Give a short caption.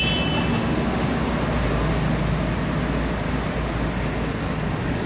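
Heavy diesel machinery running steadily, a low engine drone with no sharp knocks or impacts.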